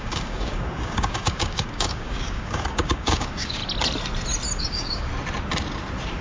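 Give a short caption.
Mora Garberg knife shaving thin curls down a wooden stick to make a feather stick: a series of short scraping strokes of the blade through the wood.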